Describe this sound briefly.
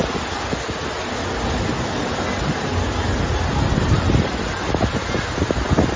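Wind buffeting the microphone in uneven gusts over the rushing water of a ship's wake.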